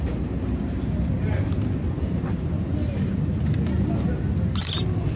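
A single camera shutter click about four and a half seconds in, over a steady low street rumble.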